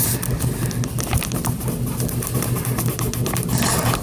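Soft scattered scratches and small taps of drawing on paper and handling sheets of paper on a table, over a faint steady low hum.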